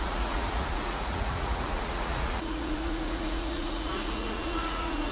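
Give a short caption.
Steady rushing of wind and the ship's churning wake at a cruise ship's stern.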